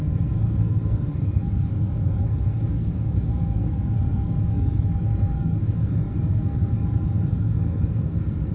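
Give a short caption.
Cabin noise inside a Boeing 777-300ER: a steady, loud low rumble from its GE90-115B engines and the airflow, with faint steady engine tones above it.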